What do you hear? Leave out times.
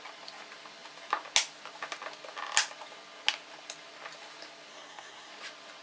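Hard plastic clicking and knocking as the plastic housing of a car's air-conditioning evaporator unit is handled and its clips are worked: scattered light clicks.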